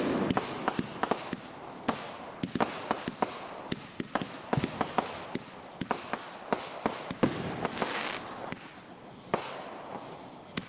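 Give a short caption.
Consumer fireworks launching and bursting in quick succession.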